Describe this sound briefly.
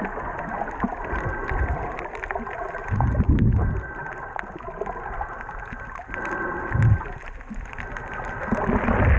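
Underwater sound picked up by a handheld camera in the water.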